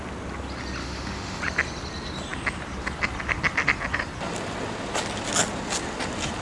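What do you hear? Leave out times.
Mallard ducks quacking.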